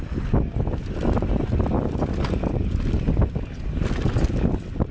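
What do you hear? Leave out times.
Wind buffeting the microphone of a handlebar-mounted camera on a mountain bike riding fast down dirt singletrack, over a steady rumble from the tyres on the trail. Frequent irregular knocks and clatters come from the bike jolting over bumps.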